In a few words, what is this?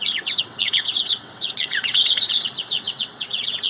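francolin chick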